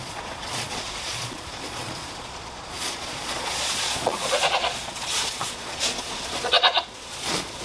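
Dry hay rustling and crackling as a bale is worked into a slow-feed hay net. A Nigerian Dwarf goat bleats, loudest about six and a half seconds in.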